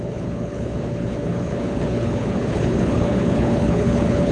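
A steady machine hum with one held tone, slowly growing louder.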